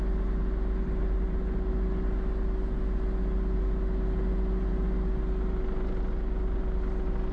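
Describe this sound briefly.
Kubota KX033-4 mini excavator's three-cylinder diesel engine running steadily while the machine swings and moves its arm.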